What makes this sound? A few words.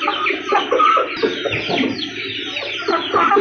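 rooster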